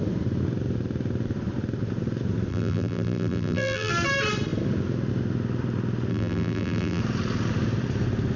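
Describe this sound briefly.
A Yamaha R15's single-cylinder engine running steadily at riding speed.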